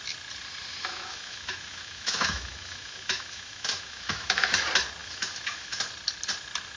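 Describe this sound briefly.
Small irregular clicks, taps and scrapes from metal tweezers and fingers working the side-switch circuit board in a BLF Q8 flashlight.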